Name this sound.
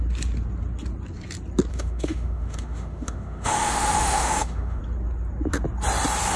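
aerosol spray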